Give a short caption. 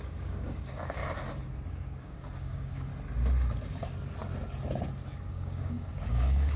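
Land Rover Discovery 2 engine running at low revs as the truck crawls up a rock ledge, swelling briefly a few times as the throttle is blipped. A few short knocks stand out.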